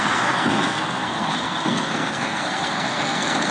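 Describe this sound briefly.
Mercedes-Benz Actros 3350 heavy truck's V8 diesel engine running as the tractor unit pulls its flatbed trailer slowly past, growing steadily louder.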